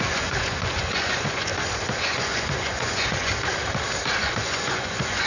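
A runner's footfalls slapping on an asphalt road at a fast running stride, about three steps a second, over a low steady rumble.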